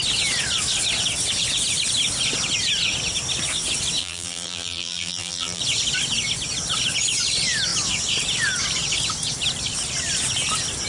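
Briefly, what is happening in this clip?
A flock of young chickens peeping and chirping without a break: many short, falling peeps overlapping, over a steady high-pitched ringing.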